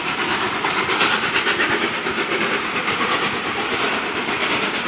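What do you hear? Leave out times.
A steam-hauled passenger train passing close by: exhaust beats and wheels clicking over rail joints as the locomotive and its coaches go past.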